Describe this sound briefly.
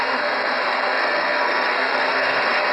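Soy protein food extruder running steadily as it pushes out textured protein, a loud, even machine noise.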